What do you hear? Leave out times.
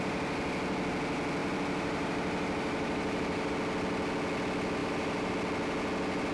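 Paxman 12YJ V12 diesel engine running steadily on test.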